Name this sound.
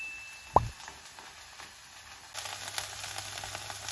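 frying pan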